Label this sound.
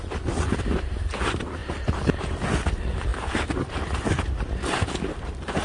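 footsteps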